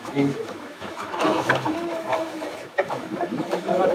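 Low murmur of voices in a room full of pupils, with a few light knocks and clicks.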